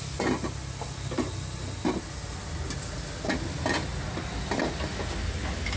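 Kitchen utensils knocking and clinking against cookware, about six sharp irregular knocks spread over a few seconds, over a steady low hum.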